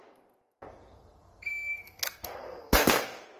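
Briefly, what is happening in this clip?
Ported CZ Shadow 2 9mm pistol firing.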